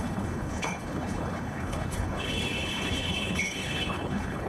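Steady street and traffic noise, with a few light clinks and a brief high ringing tone near the middle.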